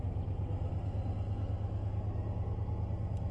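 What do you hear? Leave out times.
Off-road car's engine running steadily under load as it wades through deep marsh water, a continuous low rumble with water sloshing around the body.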